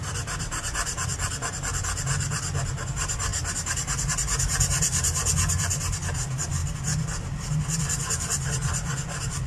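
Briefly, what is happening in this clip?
Sharpie Cosmic Color fine-point permanent marker tip rubbing on the paper of a colouring book in quick back-and-forth strokes, colouring in a shape.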